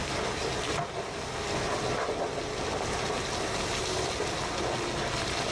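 Rock and coal sliding and pouring out of the tipped bed of a giant mining dump truck as it unloads: a steady rushing rumble with a few sharp clacks of stones, the truck's machinery running underneath.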